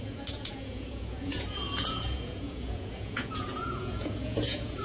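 Steel spoon stirring washed rice and vegetables in a pressure cooker pot, clinking and scraping against the metal side about nine times at irregular intervals.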